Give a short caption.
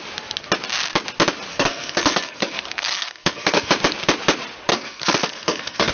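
Aerial fireworks going off.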